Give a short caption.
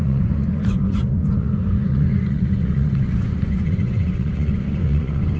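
A boat motor running steadily with a low, even hum.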